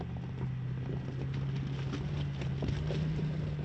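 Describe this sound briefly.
Mercedes-AMG G63's 4.0-litre biturbo V8 running at low revs, with the tyres crunching and crackling over a loose gravel track.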